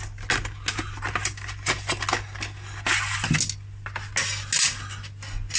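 A cardboard retail box being opened and its plastic frame pieces handled and set down on a tabletop: a run of sharp clicks and taps, with a brief rustling scrape about three seconds in.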